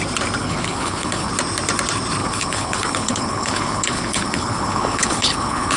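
A metal fork stirring thickening gravy in a small metal pot, making irregular light clicks and scrapes against the pot's sides and bottom, with a few sharper taps now and then.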